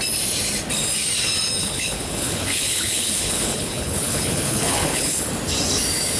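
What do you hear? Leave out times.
A train rolling past with its wheels squealing against the rails: thin, high squeals that shift and come and go over the steady rumble of the cars.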